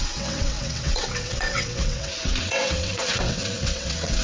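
Cooked rice scraped with a metal spoon from a bowl into a wok of vegetables frying in oil, then stirred in. The frying sizzles under the scraping, with a few sharp clinks of the spoon against the bowl and pan.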